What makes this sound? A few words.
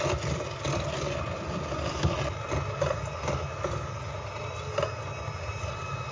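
hand mixer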